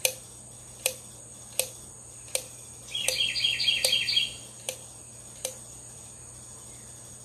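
Thumb-lever pump oil can being worked, a sharp metallic click with each stroke about every three-quarters of a second, stopping about five and a half seconds in. It is pumping engine oil into a tractor's fan housing until the oil runs out of the level hole. Partway through, a bird chirps a quick run of notes in the background.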